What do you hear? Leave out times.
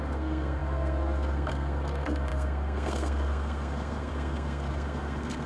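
Car engine idling as a steady low rumble.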